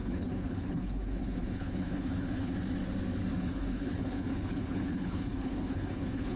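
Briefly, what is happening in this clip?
John Deere 1025R compact tractor's three-cylinder diesel engine running steadily at working speed while powering the 260 backhoe.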